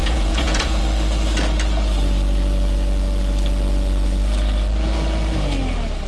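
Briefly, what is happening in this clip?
JCB Sitemaster backhoe loader's diesel engine running steadily while the backhoe digs, with scattered sharp knocks and cracks from the bucket working soil and roots.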